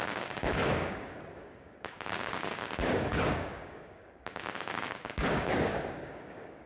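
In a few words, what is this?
firework battery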